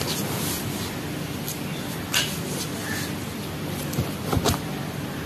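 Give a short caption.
A handful of scattered sharp clicks and soft knocks, about five in all.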